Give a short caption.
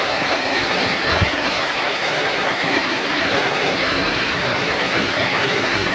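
Floodwater running steadily over a street and plaza.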